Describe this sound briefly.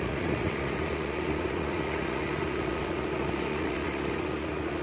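A vehicle's engine running steadily at cruising speed, with road and wind noise.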